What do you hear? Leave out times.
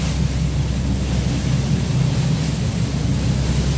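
Steady low rumble of a boat under way: engine drone and water rushing past the hull, with wind buffeting the microphone.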